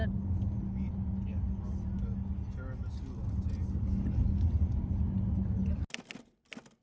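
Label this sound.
car interior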